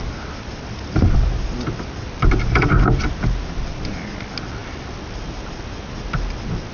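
Handling noise from a small plastic power adapter and its packaging turned over close to the microphone: a burst of rustling and bumping about half a second in and another, louder one around two and a half seconds in, then a few light clicks.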